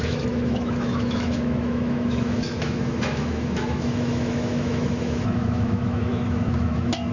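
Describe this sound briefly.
Food-stall kitchen work.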